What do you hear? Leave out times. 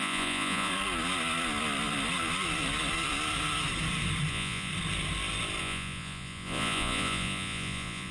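Yamaha YFZ450R racing quad's single-cylinder engine heard from onboard, revving up and down in pitch as the throttle is worked.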